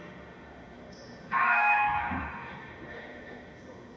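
Gymnasium scoreboard horn sounding once, about one and a half seconds in, a loud blast of about a second that fades out. It signals the end of a timeout in a basketball game.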